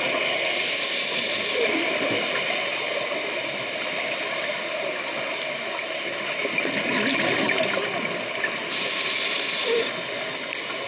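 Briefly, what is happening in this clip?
Scuba breathing through a regulator, heard underwater through a camera housing.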